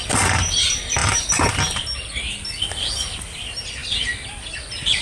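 Long green eggplant pushed down onto a bonti blade and sliced lengthwise: one sharp cut about half a second in, then three softer cuts over the next second and a half. Faint bird chirps follow.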